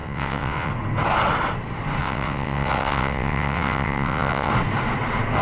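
A steady low mechanical drone, with a short rushing noise swelling about every second and a half.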